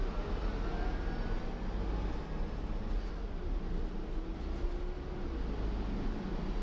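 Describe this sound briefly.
2015 Gillig Advantage transit bus running, heard from inside the cabin: a steady low engine and road rumble under drivetrain whines that rise, hold and fall with the bus's speed.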